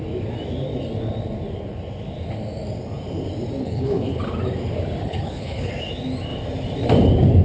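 Electric 1/10 RC touring cars racing on a carpet track: motor whines rising and falling as the cars accelerate and brake, over a steady low rumble, with a louder burst near the end lasting under a second.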